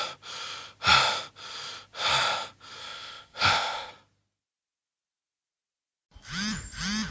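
A man breathing hard: four heavy, gasping breaths about a second apart, each sharp at the start and trailing off. After a pause, two short sounds near the end rise and fall in pitch.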